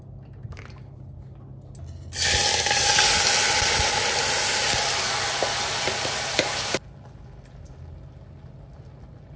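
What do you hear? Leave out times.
Rice sizzling in hot oil in a saucepan.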